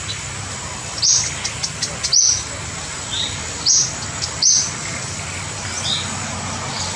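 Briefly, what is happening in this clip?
A bird calling over and over.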